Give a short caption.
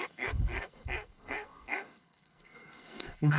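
Mallard duck calling blown to circling ducks: a faint run of short quacks.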